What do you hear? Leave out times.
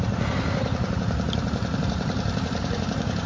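Small engine running steadily, a low even rumble.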